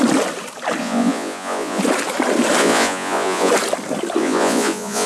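Legs wading through shallow water, splashing and sloshing in uneven strokes, loudest about three seconds in.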